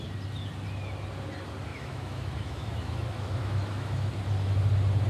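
Outdoor ambience: a few short, high bird chirps over a low steady rumble that grows slightly louder toward the end.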